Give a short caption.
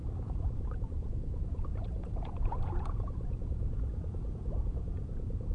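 Wind rumbling on the microphone over water lapping against a small boat's hull at sea.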